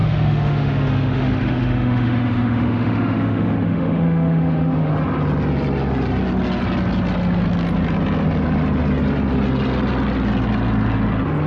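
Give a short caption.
Piston-engined WWII fighters, Hispano Buchons and Yak-3s, running hard with their V12 engines as they fly past overhead. Several engine notes overlap, and their pitch falls as the aircraft pass.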